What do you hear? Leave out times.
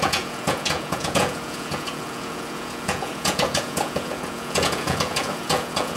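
A bag of butter microwave popcorn popping inside a running microwave oven: many quick, irregular pops over the oven's steady hum.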